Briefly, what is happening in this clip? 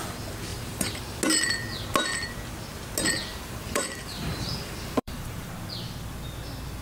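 A meat cleaver striking a whole raw chicken on a round wooden chopping block.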